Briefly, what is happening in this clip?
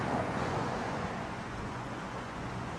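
Street traffic noise: a motor scooter's engine runs as it passes.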